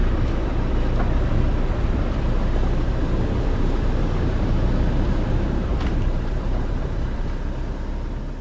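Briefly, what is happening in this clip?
Toyota Hilux pickup driving slowly over a rough dirt and grass track: a steady low rumble of engine and tyres.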